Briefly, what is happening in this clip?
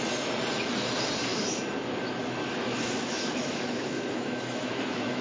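Freight train of autorack cars rolling past at speed: a steady, loud noise of steel wheels on rail, with a faint steady high ringing tone running through it and occasional clicks.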